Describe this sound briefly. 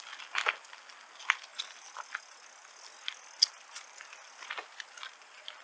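Bicycle rolling along a trail: irregular crunches and crackles from the tyres on the path surface.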